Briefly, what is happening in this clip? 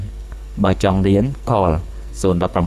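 Speech: a man talking in Khmer in short phrases with brief pauses, over a faint steady high-pitched tone.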